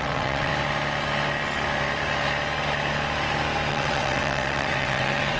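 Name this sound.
tractor engine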